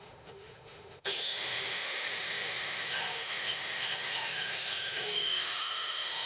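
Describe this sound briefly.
A few knocks and clicks.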